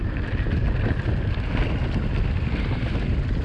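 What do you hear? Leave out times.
Mountain bike descending a rough trail over roots and stones: wind buffeting the microphone at speed, with tyres rolling and the bike rattling in many quick clicks.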